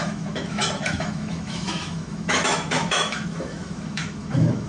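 A toddler's spoon and fork clinking and scraping against her bowl as she eats, in scattered clicks with a quick run of clinks about two and a half to three seconds in.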